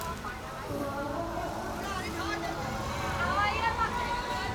Yancheng, Kaohsiung - Taiwanese (folk) opera